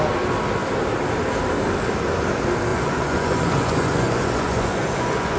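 O-gauge three-rail model train, a pair of Grand Trunk diesel locomotives pulling boxcars, running steadily over tubular steel track as it passes close by: a steady sound of metal wheels rolling on the rails.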